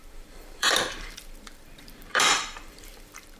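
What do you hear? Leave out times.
Metal fork clinking against a glass baking dish while tossing squid rings in oil and crushed green peppercorns: four sharp clinks.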